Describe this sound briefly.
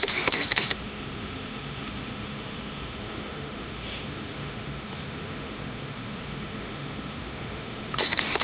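Steady high chorus of insects such as crickets.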